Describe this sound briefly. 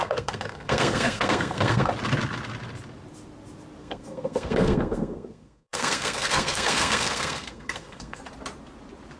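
Rustling plastic and light clicks as containers and a plastic produce bag are handled.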